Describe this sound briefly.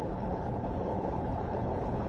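Cessna 172's piston engine and propeller droning steadily, heard inside the cabin as a dense rushing noise with a low hum beneath it.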